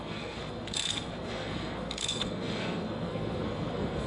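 Ratchet wrench on the crankshaft bolt clicking in two short bursts about a second apart, as the crank is turned to rotate the timing chain and sprockets.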